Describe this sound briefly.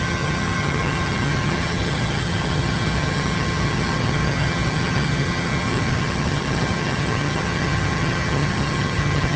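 Steady cabin drone of a Coast Guard turbine aircraft heard from inside, a loud even rumble with several constant high-pitched whines on top.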